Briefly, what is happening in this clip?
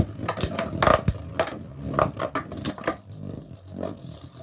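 Beyblade Burst spinning tops whirring and scraping on a plastic stadium floor, with sharp clacks as they strike each other.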